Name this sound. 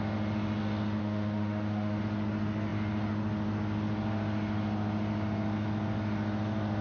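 engine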